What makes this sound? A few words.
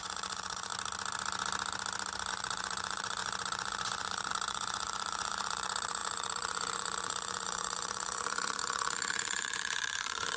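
Stirling engine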